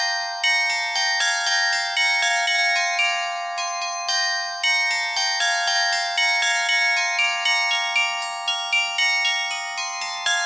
Pl. de la Mairie, Aix-Noulette, France - carillon de Aix Noulettes
Aix Noulettes (Pas-de-Calais)
Carillon - place de la mairie
Suite de ritournelles automatisées programmées depuis la mairie